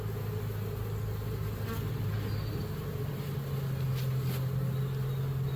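Honeybees buzzing in a steady hum around an opened hive with its frames out, the hum's pitch lifting slightly about halfway through. A few faint ticks sound over it.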